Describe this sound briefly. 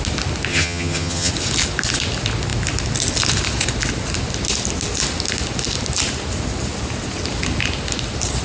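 Thin plastic piping bag crinkling faintly as it is squeezed to pipe out slime.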